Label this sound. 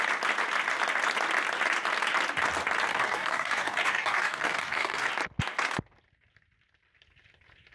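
applause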